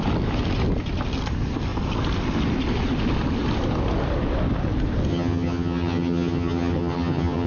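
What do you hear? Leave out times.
Wind rushing over an action camera's microphone during a fast mountain-bike descent, with the tyres and bike rattling over rough trail ground.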